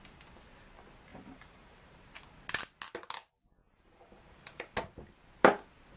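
Paper being creased and handled, a quick cluster of crinkles and clicks, breaking off into dead silence for about half a second. Then a few light taps and a single knock as a clear plastic tape dispenser is set down on the table.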